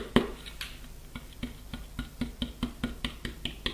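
Stencil brush dabbing paint through a stencil onto a plastic pot: light, even taps, about four a second.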